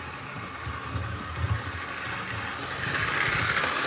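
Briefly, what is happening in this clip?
Model railway train running along the track.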